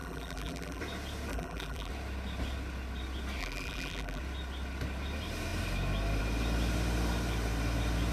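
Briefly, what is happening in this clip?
Heavy diesel vehicle engine running under load during a truck recovery.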